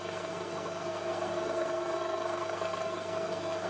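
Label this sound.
lathe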